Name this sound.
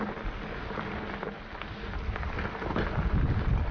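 wind noise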